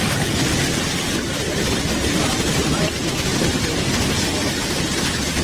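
Steady rushing noise of water and wind with a low engine drone underneath, as heard from a river boat under way.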